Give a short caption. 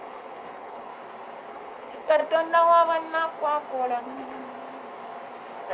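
A steady hum of room noise.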